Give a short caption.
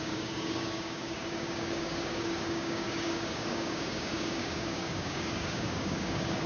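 Jet airliner engine noise at an airport.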